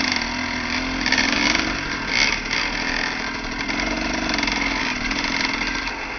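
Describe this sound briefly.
Husaberg TE 300 two-stroke enduro bike's engine revving up and down under load as it is ridden over rough ground, with knocks and wind on the helmet microphone.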